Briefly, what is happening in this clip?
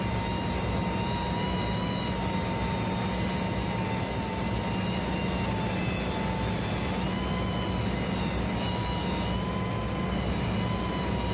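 Handheld electric grinder running against the steel of a ship's main-engine exhaust valve, cleaning the valve seat. Its motor whine holds steady and wavers slightly in pitch as the tool is pressed onto the metal.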